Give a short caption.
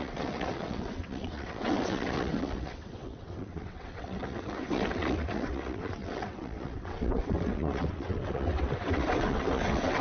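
Wind rushing over the microphone during a downhill snowboard run, mixed with the scrape of board edges carving on packed snow.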